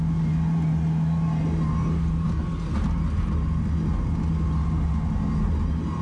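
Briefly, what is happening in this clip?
Bobcat T770 compact track loader's diesel engine running steadily under load while the machine pushes snow, heard from inside the cab, with a low, even hum and a thin steady whine above it.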